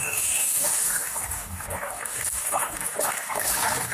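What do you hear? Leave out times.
A crowd of tilapia splashing and churning at the water surface while feeding: a steady, dense run of small splashes and slaps, swelling louder now and then.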